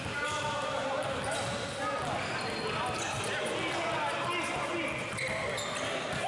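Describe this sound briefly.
A basketball bouncing on a hardwood gym floor while it is dribbled, with many short impacts. Voices call out throughout, echoing in a large hall.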